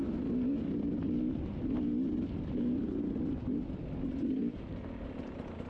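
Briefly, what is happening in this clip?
Enduro dirt-bike engine running steadily under load while ridden.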